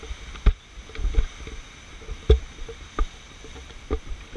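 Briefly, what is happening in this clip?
Irregular dull thumps and knocks of footsteps on a wooden-planked suspension bridge, mixed with bumps of the body-worn camera jostling against clothing, over a steady rushing background.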